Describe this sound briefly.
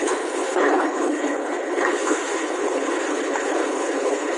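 Borewell drilling rig running steadily.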